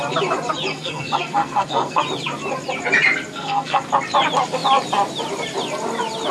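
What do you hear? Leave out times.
Chickens clucking.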